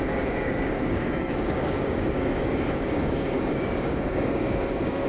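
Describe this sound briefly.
Yamaha R15 V4 motorcycle's single-cylinder engine running at steady cruising speed, with road and wind noise. The engine note creeps up in pitch.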